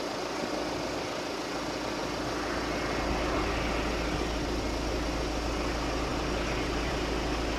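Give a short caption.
Jet engines of a JetBlue Airbus A320 landing.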